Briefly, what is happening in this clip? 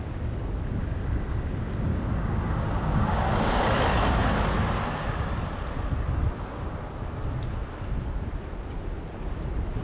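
Wind rumbling on the microphone over the wash of sea water on a rocky shore.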